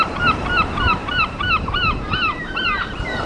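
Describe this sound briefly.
Steady surf washing onto a sandy beach, with wind on the microphone.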